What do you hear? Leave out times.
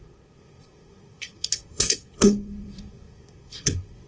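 Plastic building bricks being handled and clicked together: irregular sharp clicks and snaps, some with a short knock, over a faint steady low hum.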